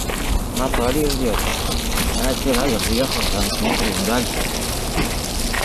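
Footsteps on a dirt track and the scuffs and knocks of a hand-held phone while walking a dog on a leash, with a faint voice talking from about half a second in.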